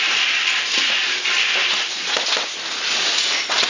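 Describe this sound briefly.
A stream of airsoft BBs from an M134 minigun pelting the building, a dense steady crackling clatter with sharper individual hits scattered through it. It starts abruptly.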